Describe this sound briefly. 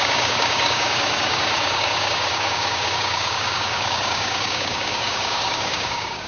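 Cummins 10.8-litre diesel of a Peterbilt 320 truck idling steadily with the cab tilted forward and the engine bare, a steady whine above the engine note.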